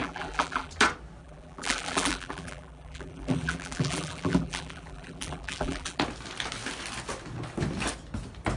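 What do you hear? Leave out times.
Metal cans and packaged goods being handled and set down on a table: irregular knocks and clinks of the cans, with rustling of plastic packets and cardboard in between.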